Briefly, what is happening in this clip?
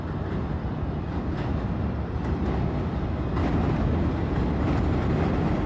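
An R62A subway train approaches on elevated track and runs into the station, its rumble growing steadily louder.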